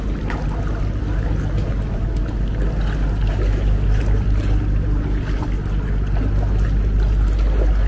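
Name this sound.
canoe paddle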